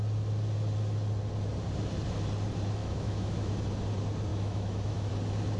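1952 Beechcraft Bonanza's piston engine and propeller droning steadily in flight, heard inside the cockpit as a constant low hum with cabin noise over it.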